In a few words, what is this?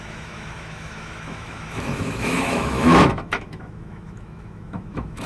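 power ratchet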